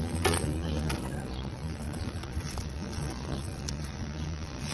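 Metal tongs clicking and scraping against a grill grate while whole eggplants are turned over the flame, a few sharp clicks, the loudest about half a second in and another near four seconds. A steady low rumble runs underneath.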